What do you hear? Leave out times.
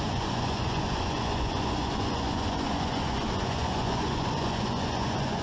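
Waterfall: the steady, continuous noise of falling water, unchanging in level throughout.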